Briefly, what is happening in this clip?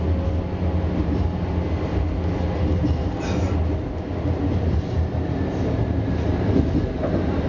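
A32 (Bombardier Flexity Swift) tram running, heard from inside the car: a steady rumble of wheels on rail with a few sharp clicks over rail joints. Faint tones slide down in pitch now and then.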